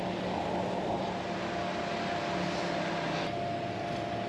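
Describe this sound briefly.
Polaris Ranger Northstar UTV driving along a dirt trail, heard from inside its closed cab.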